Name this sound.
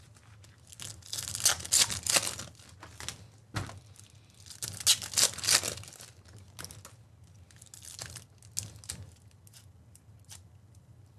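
card pack wrapper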